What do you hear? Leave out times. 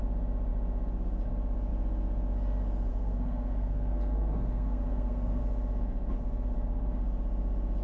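Excavator's diesel engine running steadily under work, a constant deep drone with no change in pitch.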